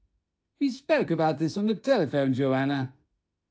Speech > Solo speech
Me doing a silly posh English accent saying “we spoke about this on the telephone Joanna”